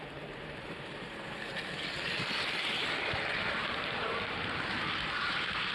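Model train running on Kato Unitrack: the locomotive and its freight cars roll closer, growing louder and loudest about two and a half seconds in as they pass close by, then a steady rolling rattle of the cars' wheels on the track.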